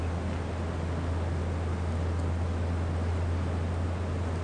Gabre, France - Little truck
Little truck on the road, Zoom H6
March 2018